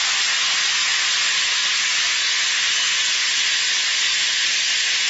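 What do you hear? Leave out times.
Angle grinder running with an abrasive disc while a steel coil spring is held against it to clean it. It makes a loud, steady hiss that starts suddenly.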